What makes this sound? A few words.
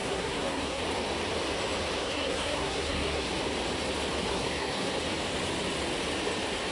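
freight train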